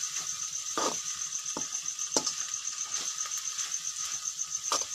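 Metal spoon stirring okra fry in an aluminium kadai, a handful of irregular scrapes and knocks against the pan. A steady high pulsing chirp runs behind it.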